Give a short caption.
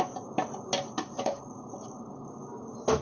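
Wooden spatula scraping and tapping inside a steel grinder jar as thick ground gravy paste is emptied into a mesh strainer: a string of light clicks and knocks.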